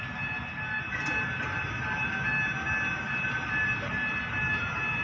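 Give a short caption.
Gantry crane machinery running: a steady low rumble with a steady high whine.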